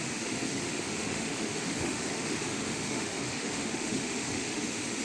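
Steady rush of flowing river water, an even noise with no breaks.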